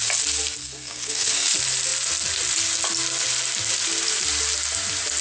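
Garlic and finely chopped shallot sizzling in extra-virgin olive oil in a stainless steel wok-style pan, stirred with a wooden spoon as they brown. The sizzle dips briefly about a second in.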